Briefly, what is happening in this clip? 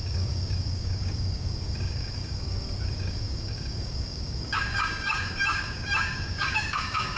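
Walnut-over-chestnut turkey box call run at a distance, imitating a wild turkey.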